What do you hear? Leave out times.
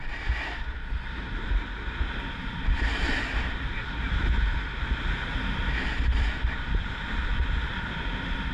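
Edges scraping and hissing over groomed, packed snow during a fast downhill run, swelling with each turn, with wind buffeting the camera microphone as a low rumble.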